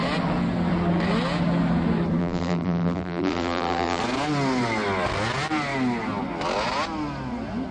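Many 125cc two-stroke Grand Prix racing motorcycles revving together while warming up before the start. Their engine notes rise and fall over one another as the throttles are blipped.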